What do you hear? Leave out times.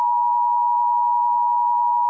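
Emergency Alert System SAME header.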